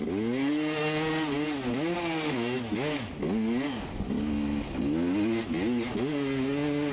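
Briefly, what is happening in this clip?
Enduro dirt bike engine running at low revs with a few short throttle blips.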